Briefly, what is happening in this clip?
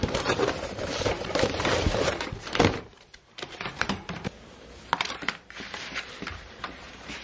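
White cardboard boxes being handled and set down on a table.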